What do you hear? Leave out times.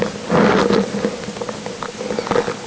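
Paste being dabbed and scraped onto the splines inside a metal motorcycle drive flange with a small brush: soft scratchy rustles and light clicks as the flange is turned in the hand.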